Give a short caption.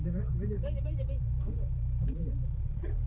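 Engine of a shared passenger vehicle running, heard from inside its open cabin: a loud, continuous low rumble whose pitch shifts a few times, with passengers' voices at times.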